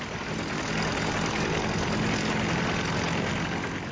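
Propeller airplane flying past: a steady engine drone that swells to its loudest about halfway through and fades away near the end.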